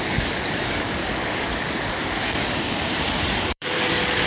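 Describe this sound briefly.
Steady rush of ocean surf breaking on the reef and beach below.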